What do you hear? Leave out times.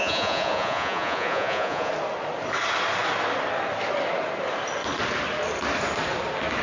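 Dodgeball game in a large gym hall: balls thrown and bouncing on the wooden floor, with players' voices calling out indistinctly, all echoing in the hall.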